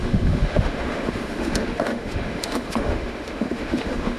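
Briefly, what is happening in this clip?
Mountain bike rolling over a dirt trail: steady tyre and wind noise on the camera, with scattered clicks and rattles from the bike over bumps.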